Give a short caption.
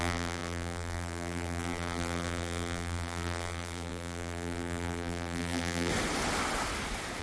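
Small sea waves washing and lapping onto a rocky sand beach.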